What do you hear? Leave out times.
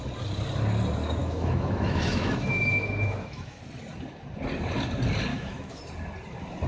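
Historic electric trams running on street rails: a steady low rumble of wheels and motors.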